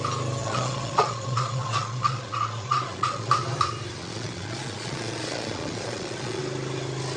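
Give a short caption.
Toyota Avanza engine idling with the uneven, limping run of a misfire, which the mechanic puts down to weak or dead ignition.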